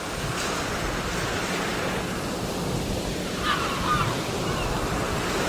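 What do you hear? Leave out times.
Ocean surf washing in at the shoreline, a steady rush of waves.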